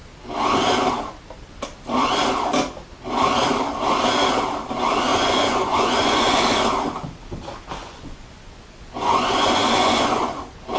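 Portable sewing machine stitching a seam through boat upholstery material, its motor running in about six short runs that start and stop as the material is fed, with a longer pause of about two seconds past the middle. A single sharp click about two and a half seconds in.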